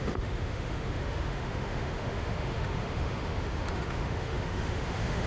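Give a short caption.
Steady wash of sea surf on the rocks, mixed with wind buffeting the microphone.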